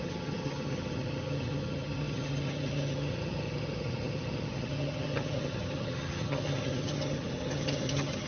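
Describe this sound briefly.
JCB backhoe loader's diesel engine running steadily as the backhoe digs and loads soil, heard from the operator's cab.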